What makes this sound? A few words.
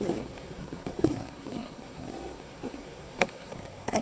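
footsteps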